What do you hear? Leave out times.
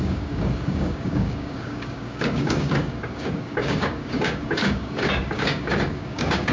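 Clicks and clunks from a Dodge Dart's freshly installed steering column as the wheel is turned and a lever on the column is worked.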